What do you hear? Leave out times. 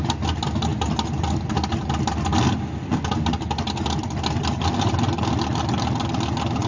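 Big-block V8 of a drag-racing Chevrolet S10 pickup idling loudly with a fast, choppy lope.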